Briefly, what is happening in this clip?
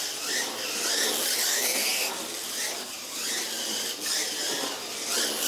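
Kyosho Mini-Z MR-03 RC car's 3500KV brushless motor whining as it drives laps on a foam-mat track, rising and falling in pitch with throttle and tyre noise.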